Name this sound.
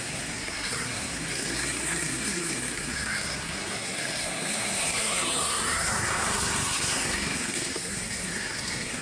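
traffic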